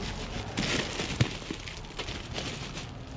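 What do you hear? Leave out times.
Plastic bag of ice crinkling and rustling as it is handled and opened, with ice cubes clicking and shifting inside.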